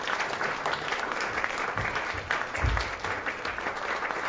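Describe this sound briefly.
Audience applauding.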